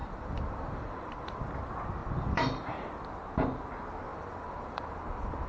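Steel scaffold components being knocked together during assembly: two sharp metallic clanks about a second apart, the first ringing briefly, followed by a faint tick.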